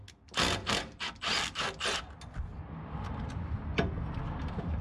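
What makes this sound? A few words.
ratchet wrench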